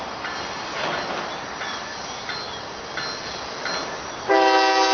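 Freight train's diesel locomotive air horn: a loud, steady horn blast starts suddenly about four seconds in, over the faint rumble of the approaching train.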